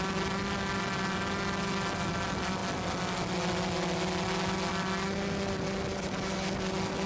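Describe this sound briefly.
Steady motor drone.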